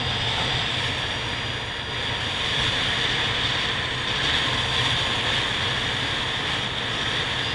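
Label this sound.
wind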